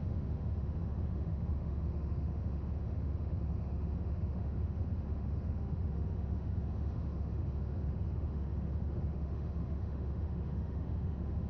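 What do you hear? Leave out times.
Cummins ISL9 inline-six diesel engine of a 2011 NABI 40-SFW transit bus running underway, heard from inside at the rear as a steady low rumble.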